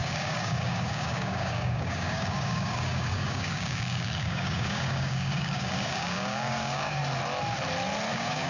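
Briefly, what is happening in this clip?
Several full-size demolition derby cars' engines revving at once, pitch rising and falling again and again as they accelerate and back up in the dirt arena.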